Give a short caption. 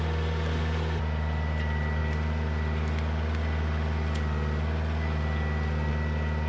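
Kioti compact diesel tractor engine running steadily while it works the front loader and hydraulic grapple to lift logs. A thin, steady high whine sits over the engine drone.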